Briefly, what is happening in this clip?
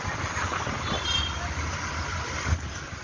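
A motorcycle running along a busy city street, its engine and the rush of air filling the sound.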